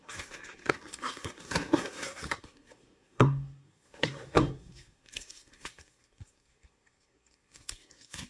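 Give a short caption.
A cardboard earbud box being handled and opened on a wooden table. Scattered taps and knocks come throughout.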